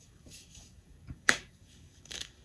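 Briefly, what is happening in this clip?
Hands crushing and crumbling soft, dyed powdery blocks into a loose pile: a faint dry rustle of powder with a handful of sharp crunchy snaps as pieces break.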